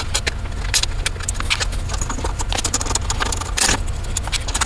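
Scattered light clicks and metallic clinks of hand tools and case parts being handled while the computer is opened, with one sharper knock about three and a half seconds in, over a low steady hum.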